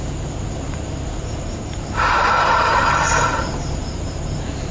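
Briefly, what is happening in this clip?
A woman taking slow, deep breaths in a paced breathing exercise.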